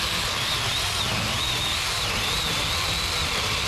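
Saker mini electric chainsaw cutting through a half-rotten log: a steady high motor-and-chain whine that dips briefly a few times as the chain loads up in the wood.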